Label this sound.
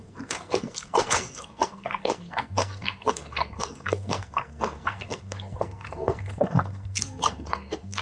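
chewing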